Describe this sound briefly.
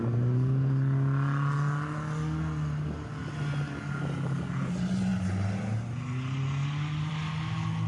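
Demolition derby car engines revving hard, their pitch climbing and dropping over and over as the cars accelerate and back off.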